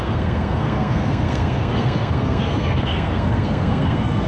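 Steady wind rumble buffeting the microphone outdoors, with a couple of faint bird chirps about two and a half and three seconds in.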